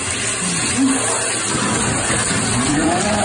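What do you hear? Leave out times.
Handheld shower spray running steadily over a wet cat in a shower stall.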